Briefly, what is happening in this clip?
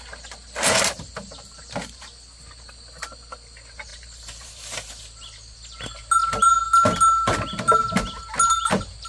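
Scattered knocks and clatter of bamboo poles being handled.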